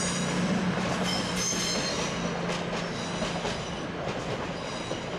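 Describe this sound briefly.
Two coupled CrossCountry Class 220 Voyager diesel trains pulling away over curved pointwork, their wheels squealing in high steady tones over the rumble and clicking of the wheels over the rail joints.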